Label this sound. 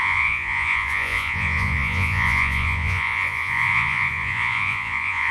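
frog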